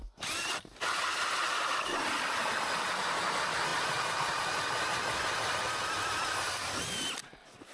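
DeWalt cordless drill spinning an ice auger, boring a hole through lake ice. A short burst about half a second in, then steady drilling with a motor whine for about six seconds, cutting off near the end.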